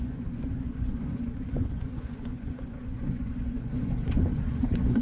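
Riding noise from a bike-mounted camera on a gravel bike racing fast through dirt singletrack: wind rumbling on the microphone and tyres rolling, with a few light clicks and rattles.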